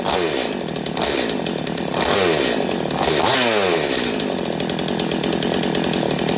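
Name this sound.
chainsaw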